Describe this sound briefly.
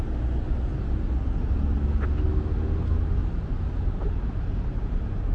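Street traffic.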